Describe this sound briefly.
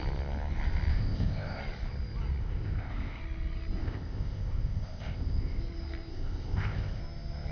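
Compass 7HV electric 700-size RC helicopter flying aerobatics: its main rotor chops and whooshes over a steady motor whine.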